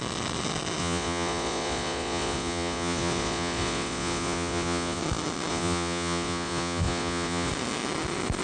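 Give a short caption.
MIG welder arc crackling steadily as it welds a seam in 1/8-inch steel strip.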